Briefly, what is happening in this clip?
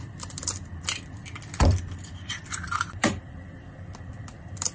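Kitchen handling sounds: ketchup squeezed from a squeeze bottle onto fried rice in a frying pan.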